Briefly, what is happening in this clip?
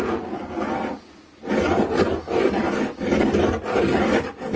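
Double-bladed grout tool scraping back and forth in the seams of mahogany planking, raking out hardened seam putty in quick rasping strokes.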